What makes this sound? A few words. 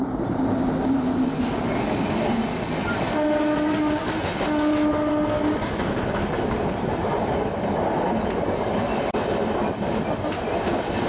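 train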